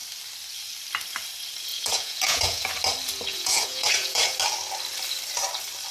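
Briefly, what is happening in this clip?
Chicken pieces frying in hot oil in a kadhai, sizzling steadily, with repeated sharp clicks and scrapes of a utensil against the metal pan as the pieces are lifted out.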